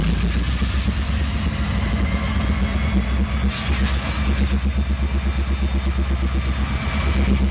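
Diesel locomotive engine running under load as it moves a cut of hopper cars, a heavy low rumble with a quick, even pulsing beat.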